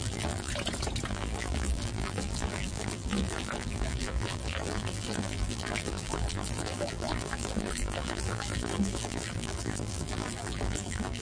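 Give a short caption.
Steady rain falling: a dense, even patter of many drops with louder single drips scattered through it.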